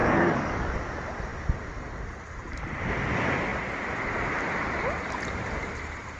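Steady rushing noise of waves and wind along the shore, with one short thump about one and a half seconds in.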